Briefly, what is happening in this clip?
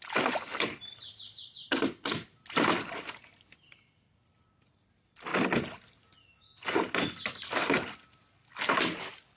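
A dog digging with its front paws in a shallow pool of water, splashing in loud bursts, mostly in quick pairs with short pauses between.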